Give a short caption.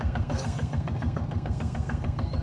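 Kubota ZT140 single-cylinder diesel engine on a two-wheel walking tractor, running steadily with a fast, even knock as the tractor drives along.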